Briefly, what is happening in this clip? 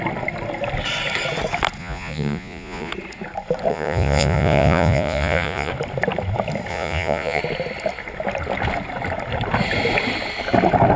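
Underwater sound of scuba breathing: a steady bubbling, gurgling bed.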